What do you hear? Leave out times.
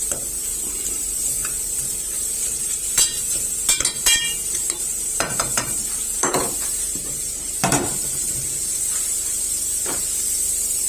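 Metal spoon and pot lid clinking and knocking against cookware in irregular clusters, over a steady frying sizzle of egusi (ground melon seed) in a pot on a gas burner.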